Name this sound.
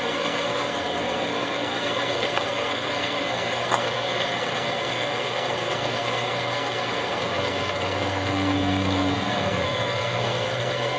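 case trimmer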